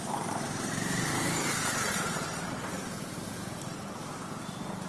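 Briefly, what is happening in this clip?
Outdoor background: birds chirping in quick series.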